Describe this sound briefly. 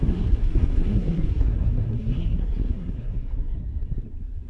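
Airflow buffeting the action camera's microphone in paraglider flight.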